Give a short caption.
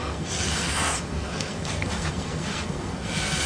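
Puffs of breath blown through a straw onto wet acrylic paint to push it across the canvas.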